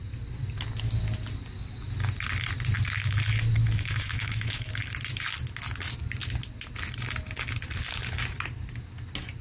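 The shiny plastic wrapper of a Fudgee Barr chocolate cake bar being torn open and crumpled by hand. A few light crackles come first, then dense crinkling from about two and a half seconds in that eases off near the end.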